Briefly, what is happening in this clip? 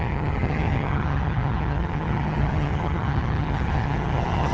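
Steady engine drone and road noise inside a truck cab, with other traffic passing.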